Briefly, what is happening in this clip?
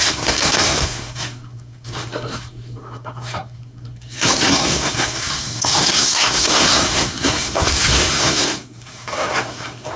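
Polystyrene foam packing inserts and plastic wrapping being handled during unpacking: rustling, crinkling and foam scraping in irregular bursts, with short pauses between, over a faint steady low hum.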